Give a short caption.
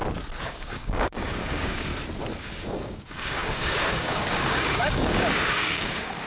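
Wind buffeting the microphone of a camera carried by a skier moving fast downhill, mixed with the hiss and scrape of skis carving over snow.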